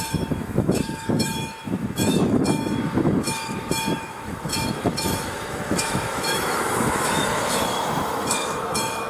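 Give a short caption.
Level-crossing warning bell of an AŽD 71 crossing ringing in an even rhythm, the sign that the crossing is closing for an approaching train. Under it, road vehicles rumble over the crossing, with wind on the microphone.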